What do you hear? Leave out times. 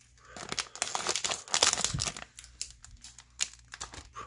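Plastic wrapping of 2020 Bowman Chrome value packs crinkling and tearing as the card packs are pulled out, in irregular bursts with quieter gaps and a few sharp clicks.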